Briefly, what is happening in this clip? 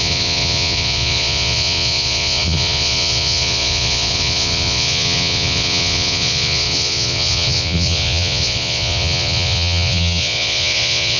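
Go-kart engine heard from on board, its pitch repeatedly falling and rising as the kart slows into and accelerates out of corners. A few sharp knocks come along the way.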